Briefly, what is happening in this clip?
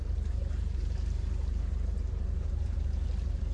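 A fishing boat's engine running steadily, a constant low drone with a faint hum above it.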